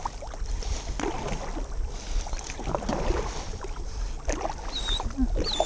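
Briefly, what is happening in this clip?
Canoe moving on a pond: paddle strokes and water lapping against the hull, with a low rumble underneath.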